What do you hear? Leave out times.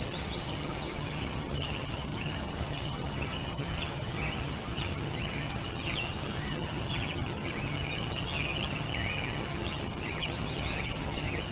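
Several small birds chirping and calling in short, repeated high notes over a faint steady outdoor hiss.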